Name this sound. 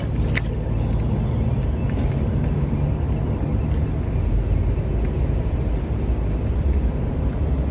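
engine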